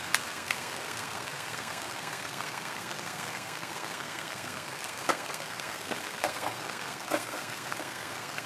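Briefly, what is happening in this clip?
Steady heavy rain falling on a camping tarp.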